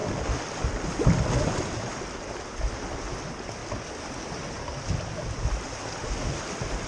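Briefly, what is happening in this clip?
Swift creek water rushing and hissing around a moving open canoe, with irregular gusts of wind rumbling on the microphone.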